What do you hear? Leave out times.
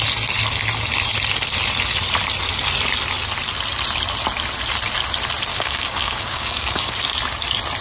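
Whole croaker fish frying in hot oil.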